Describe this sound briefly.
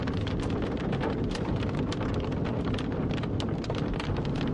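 Rain hitting the roof and windshield of a car, heard from inside: a dense, steady patter of drop hits.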